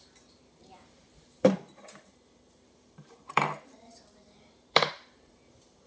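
Three sharp knocks of a utensil against a plastic measuring jug of slime mixture, a second or two apart.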